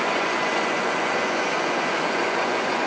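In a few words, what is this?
tractor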